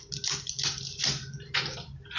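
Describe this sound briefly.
Fillet knife cutting through a triggerfish's flesh to free the fillet from the carcass: a run of short, irregular slicing strokes, some sharp and loud, some soft and wet.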